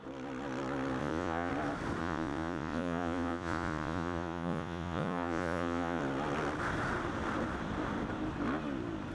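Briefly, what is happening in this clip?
A Yamaha YFZ450 quad's single-cylinder four-stroke engine, heard from on board at racing speed. The revs climb and fall over and over as the rider accelerates, shifts and backs off around the track.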